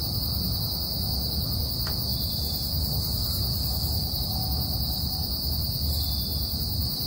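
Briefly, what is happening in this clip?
Industrial production machinery running steadily.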